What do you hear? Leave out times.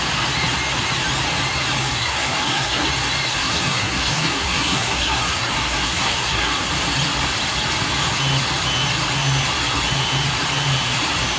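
Creality Ender-3 Pro 3D printer running a print: its stepper motors give short tones that keep shifting pitch as the print head and bed move, over a steady fan hiss.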